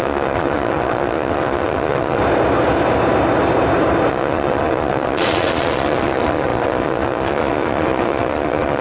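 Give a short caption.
Train standing at a grade crossing: a steady mechanical rumble with a fast low throb.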